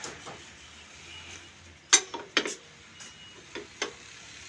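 Sharp metal clanks of a steel rod or tool knocking against the cast-iron parts of an old single-cylinder diesel engine that is not running: a quick group of three about two seconds in, then two lighter knocks near the end.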